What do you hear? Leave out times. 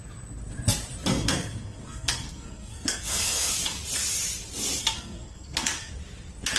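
Automatic silicone-tube O-ring cutting and bonding machine running.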